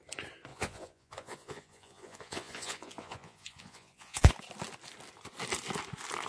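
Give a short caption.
Plastic shrink wrap being torn and crinkled off a cardboard trading-card blaster box. A few light handling clicks come first.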